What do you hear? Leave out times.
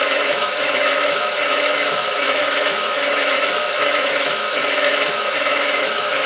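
A 25-year-old KitchenAid stand mixer running steadily at speed one, turning the ice cream maker attachment's dasher in the freeze bowl.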